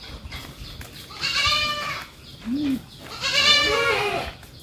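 Goats bleating: two long wavering bleats about a second and a half and three and a half seconds in, with a short low call between them. They are calling for more food, having been fed but not yet full.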